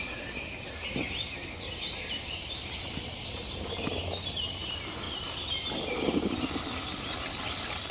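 Several woodland songbirds singing. Near the end, coffee is poured from a moka pot into a mug.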